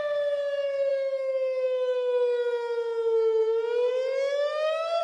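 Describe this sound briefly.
Whelen Vortex R4 rotating outdoor warning siren sounding its attack signal. The pitch rises quickly.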